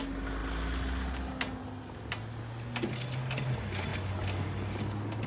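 Road vehicle engines running steadily; the engine note changes about two seconds in. Several sharp clicks and knocks come through it.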